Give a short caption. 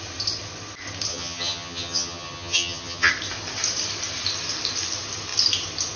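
Besan pakora batter frying in hot oil in a kadhai.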